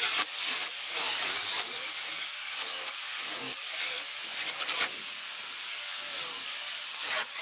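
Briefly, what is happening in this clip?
Angle grinder with a thin cut-off wheel cutting through the steel shell of a well-water pressure tank: it starts suddenly and keeps up a steady, noisy grinding with small swells in level.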